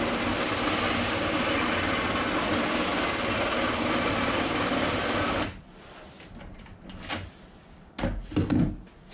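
Cordless drill running steadily for about six seconds, driving a long extension shaft into the end of a stack of Nissan Leaf battery modules, then stopping. A few knocks and a short loud clatter follow near the end.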